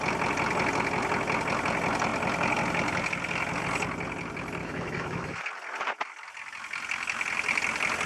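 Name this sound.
truck engine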